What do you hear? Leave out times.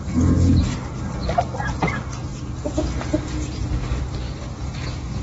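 Hens clucking softly with a few short calls, over faint ticking as the birds peck at grain scattered on concrete.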